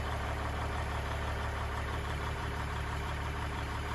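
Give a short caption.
Diesel engine of a 1995 Kenworth T800 dump truck running steadily at idle while the hydraulic hoist raises and lowers the dump bed.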